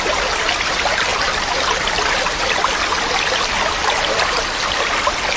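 A steady trickle of running water, like a small stream, with faint ticks and patters through it.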